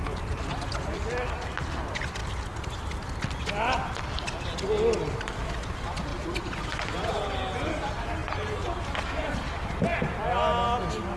Field hockey training (parents team) for fun in the evening
Zoom F4 recorder, Zoom XYH-6 X/Y capsule, windscreen